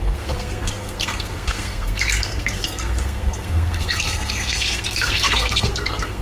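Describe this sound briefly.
Whole milk pouring from a plastic jug into a stainless steel frying pan, faint and splashy with drips.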